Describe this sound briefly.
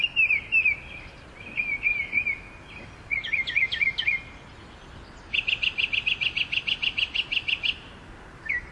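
Northern mockingbird singing: a string of different phrases, each note repeated quickly several times.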